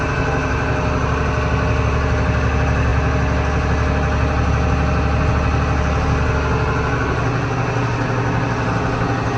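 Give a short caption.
Farm tractor's engine running steadily while driving, a deep even hum heard from inside the cab.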